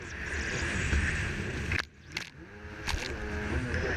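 Racing jet ski running at speed over choppy water, heard through an onboard action camera mounted on its nose, with wind and spray noise throughout. About two seconds in come a few sharp smacks against the water, then the engine's pitch rises and falls as the throttle is worked.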